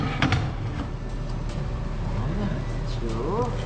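A few sharp metal clinks with brief ringing as a steel hub plate is set and shifted on steel plate petals, over a steady low machine hum.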